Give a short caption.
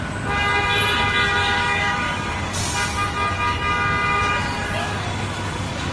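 Steady street traffic rumble, with a vehicle horn sounding two long blasts.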